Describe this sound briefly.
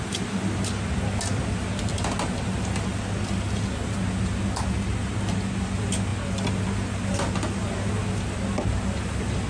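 Noodle-stall kitchen sounds: a steady low hum from the cooking equipment, with scattered sharp clinks and knocks of metal noodle strainers and utensils against the steel noodle cooker and bowls.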